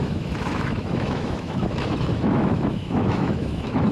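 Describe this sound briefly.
YT Tues Core 4 29 downhill mountain bike ridden down a dirt trail: a steady rough rush of tyres on dirt and stones with the bike rattling over the bumps. Wind buffets the microphone throughout.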